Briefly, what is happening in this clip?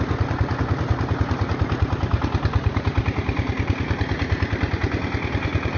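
Engine-driven rice threshing machine running steadily. A small engine chugs evenly and fast, with the threshing drum clattering as rice sheaves are fed into it.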